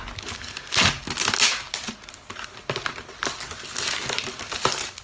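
Retail packaging being pulled open by hand: irregular crinkling and crackling, with two louder sharp rips or snaps about half a second in.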